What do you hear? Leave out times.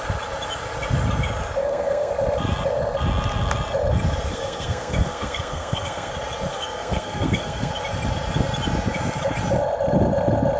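Huina radio-controlled toy bulldozer running as it pushes sand, its motors and gearing humming with a steady pulsing drone over an uneven low rumble.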